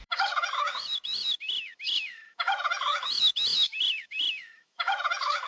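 Bird calls in three bouts of quickly repeated notes, each note rising and then falling in pitch, with short pauses between the bouts.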